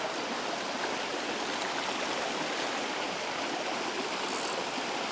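Small rocky mountain stream running over boulders in a steady, even rush of water.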